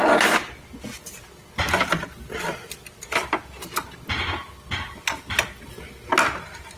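Hand-tool work on a BMW S54 engine as it is turned over by hand to find top dead center: irregular clicks, scrapes and knocks of metal. There is a louder scrape just after the start and a sharp knock near the end.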